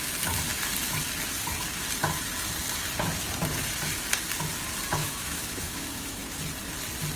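Crushed ginger, garlic and green chillies sizzling in hot oil in a nonstick frying pan, frying as a tadka. A plastic spatula stirs them, scraping and tapping the pan about once a second, with one sharper knock about halfway through.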